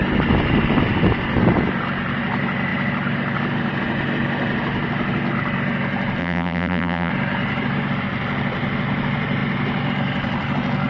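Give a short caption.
Suzuki 6 hp outboard motor running steadily at low speed.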